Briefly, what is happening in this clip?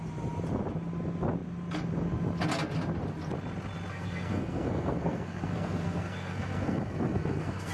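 Hydraulic excavator's diesel engine running steadily under load, with scattered sharp clanks and knocks.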